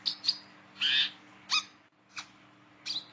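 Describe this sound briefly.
Male brown-throated sunbird giving sharp, short chirping calls in quick irregular runs, broken by brief pauses.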